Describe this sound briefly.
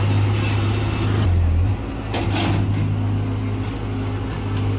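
Sumitomo mini excavator's diesel engine running steadily as it works, with a few sharp knocks from the digging.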